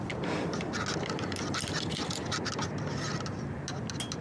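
Someone rummaging for a small object: a string of light clicks, scrapes and rustles over a low steady hum.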